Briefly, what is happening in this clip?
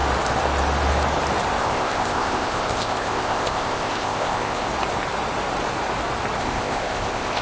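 Steady rain falling: an even, unbroken hiss with faint scattered drop ticks.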